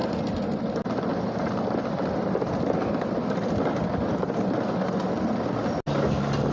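Ride-on miniature railway train running along its track: a steady, loud rolling rumble. Near the end it cuts out for an instant and comes back with a steady low hum.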